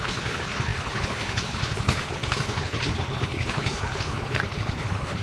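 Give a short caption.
An engine running steadily at a constant speed, a low hum with a fast, even pulse.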